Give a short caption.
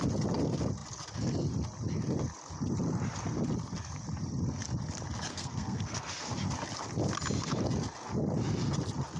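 Mountain bike rattling and jolting over a rough dirt trail: a loud, uneven rumble with clattering knocks and a few brief dips.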